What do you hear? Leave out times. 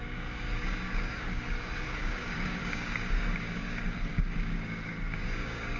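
Dirt bike engine heard from the rider's helmet, revving up and down as it rides a dirt track. The pitch drops and climbs again several times as the bike slows and accelerates, with wind rushing over the microphone.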